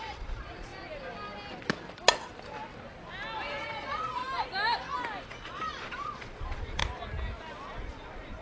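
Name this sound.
crowd voices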